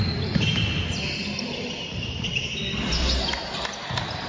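Basketball being dribbled on a wooden sports-hall floor during a game, a series of sharp bounces.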